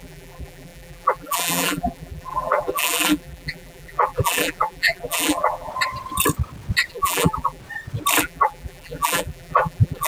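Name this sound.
sewing machine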